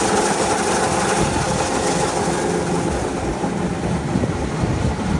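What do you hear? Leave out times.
Landini Vision 105 tractor's diesel engine running steadily while it pulls and drives an İrtem 1200-litre fertilizer spreader, spreading fertilizer across a field.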